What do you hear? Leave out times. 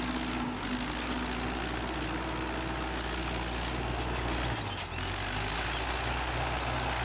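Mahindra Arjun tractor's diesel engine running while pulling a cultivator through soil.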